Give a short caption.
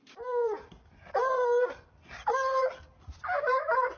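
A dog whining and yelping.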